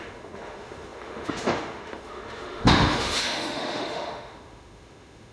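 A single loud bang about three seconds in, ringing and echoing for over a second through a large empty room, after a few faint knocks.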